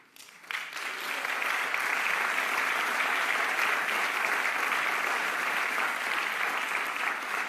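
Audience applauding: a few scattered claps at first, swelling to full applause about half a second in and holding steady, then easing off near the end.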